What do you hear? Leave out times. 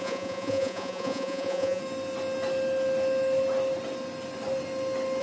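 CNC vibrating-knife fabric cutter running as it cuts fabric: a steady, even hum with a whirring noise beneath it.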